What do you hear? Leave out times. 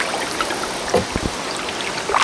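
Kayak paddle strokes in calm water.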